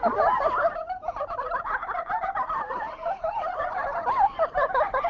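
A group of young women laughing together, many voices overlapping, with a brief lull about a second in.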